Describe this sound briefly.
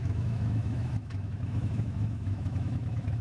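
Harley-Davidson Sportster 72's 1200 cc V-twin running steadily at low speed in traffic.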